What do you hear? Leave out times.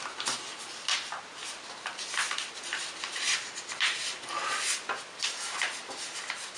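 A sheet of paper being folded and creased by hand on a tabletop: irregular rustling with many short crackles as the folds are pressed down.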